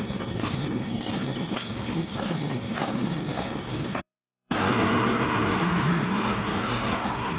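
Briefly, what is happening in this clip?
Steady high-pitched drone of an insect chorus.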